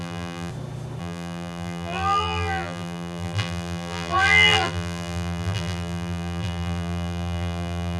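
Siamese-cross cat (Siamese father, Himalayan/Persian mother) giving two loud meows about two seconds apart, each rising and then falling in pitch.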